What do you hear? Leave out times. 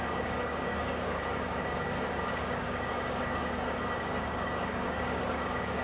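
Metal lathe running steadily at about 250 RPM while a freshly sharpened 15/16-inch twist drill feeds into a spinning block of aluminum, cutting evenly with chips coming off both flutes. It makes a steady mechanical drone with a constant high tone.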